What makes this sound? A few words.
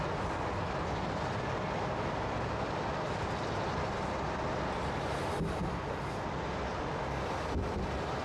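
fireworks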